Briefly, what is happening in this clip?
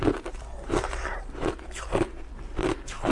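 Refrozen crushed ice being bitten and chewed close to the microphone.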